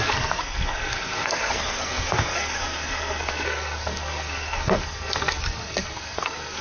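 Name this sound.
kayak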